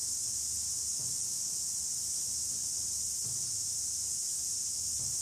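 Steady, high-pitched insect chorus that goes on without a break.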